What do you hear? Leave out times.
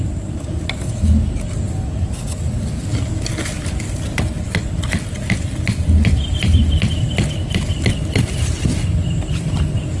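A small hatchet knocking a thin wooden stake into the ground.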